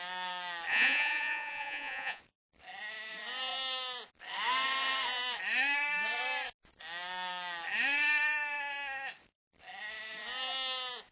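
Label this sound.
audio loop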